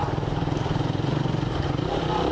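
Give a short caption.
Suzuki Raider 150R's single-cylinder four-stroke engine running steadily while riding in traffic, heard from the rider's helmet.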